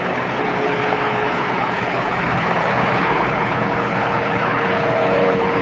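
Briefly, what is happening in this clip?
Car engine and road noise inside a moving car on a freeway.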